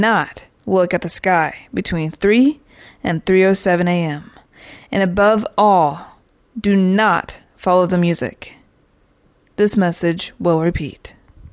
Speech > Solo speech
“Emergency Broadcast: Zone Alert” (radio emergency / dystopian / analog horror)
A chilling public safety announcement that hints at something unseen and terrifying—great for horror soundscapes, ARGs, or narrative tension.